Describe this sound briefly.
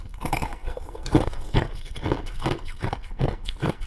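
Thin sheets of ice bitten and chewed close to the microphone.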